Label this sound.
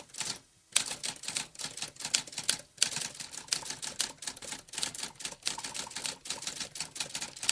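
typewriter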